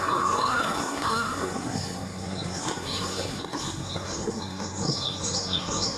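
Small birds calling outdoors: a warbling call for the first second or so, then a quickening run of short, high, falling chirps from about halfway through, over a steady background hum.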